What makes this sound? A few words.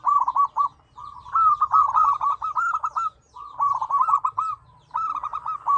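zebra dove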